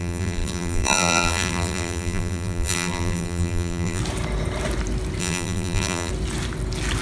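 A stainless steel mixing bowl clanks once about half a second in, with a short metallic ring. After it, faint soft rustling of shredded cabbage slaw being tossed with a silicone spatula.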